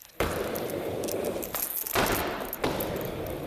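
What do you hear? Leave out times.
Skateboard on a wooden mini ramp: again and again a sharp clack or thud as the board pops, strikes the metal coping or lands.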